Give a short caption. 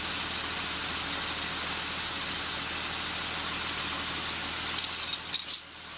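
Heavy military trucks' engines idling and running, a steady mechanical drone that changes abruptly several times where separate clips are cut together.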